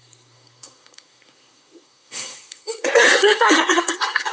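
A toddler's high-pitched voice giggling and vocalizing in short bursts, starting about three seconds in after a couple of seconds of near quiet.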